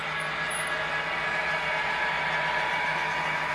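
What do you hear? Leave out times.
HO-scale model train, an SBB Re 460 electric locomotive with passenger coaches, running past on the track: a steady whirring of motor and wheels with a thin steady tone.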